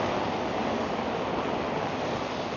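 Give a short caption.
City street traffic on wet roads.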